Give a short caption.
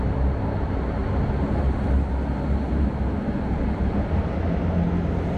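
A JR Hokkaido Kiha 261 series diesel express train moving along the platform close by: steady diesel engine hum and rolling wheel noise as the cars pass.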